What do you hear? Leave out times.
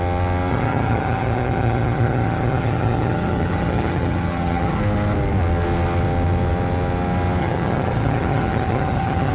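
Suzuki GSX 150 single-cylinder engine through a short Pro Liner aftermarket exhaust, accelerating hard.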